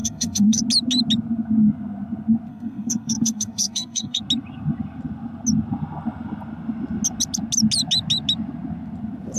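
Blue tit nestlings begging for food: three bursts of rapid, high-pitched calls, each about a second long, over a low steady hum.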